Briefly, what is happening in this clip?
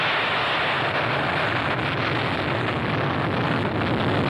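SR-71 Blackbird's twin Pratt & Whitney J58 turbojet engines running at takeoff power.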